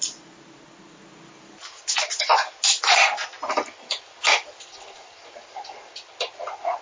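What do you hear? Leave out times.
Metal clicks and clanks from a steel jaw-type bearing puller in a bench vise being set and worked on an impact driver's hammer-and-bearing assembly: scattered light ticks.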